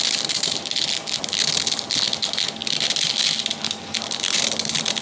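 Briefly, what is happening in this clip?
Plastic layers of a V-Cube 4x4 puzzle cube clicking and rattling as the cube is turned and handled in the hands. A few stray clicks come first.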